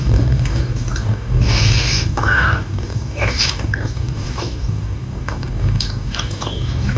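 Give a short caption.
Close-up mouth sounds of a person chewing a mouthful of wet red clay paste: irregular wet clicks and smacks over a steady low hum.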